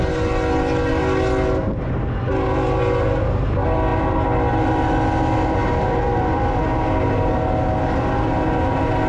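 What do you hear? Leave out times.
BNSF freight locomotive's multi-chime air horn sounded in long, nearly unbroken blasts, with a few short breaks, over a heavy steady low rumble of the moving train.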